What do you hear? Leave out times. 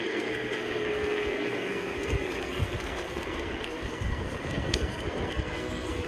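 Electric scooter riding along a road.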